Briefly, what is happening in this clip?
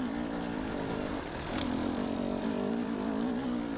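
Dirt bike engine running under constantly changing throttle, its pitch wavering up and down.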